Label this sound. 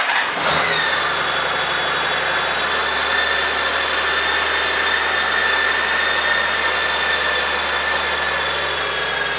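motorcycle engine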